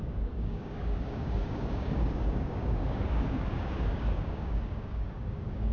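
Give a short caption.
Sea surf washing on the beach, with wind buffeting the microphone as a gusty low rumble.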